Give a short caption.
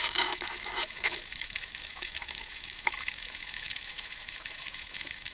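Underwater reef sound picked up by a submerged camera.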